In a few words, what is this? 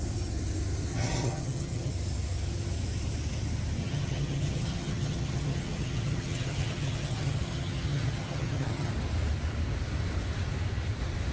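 freight train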